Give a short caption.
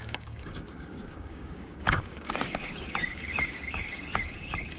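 Rod-and-reel handling noise from fishing in a kayak.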